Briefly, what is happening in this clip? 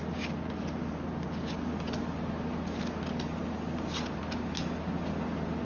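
Yu-Gi-Oh trading cards slid and flicked off the front of a hand-held stack one at a time, giving about a dozen short, crisp snaps at irregular intervals. A steady low hum runs underneath.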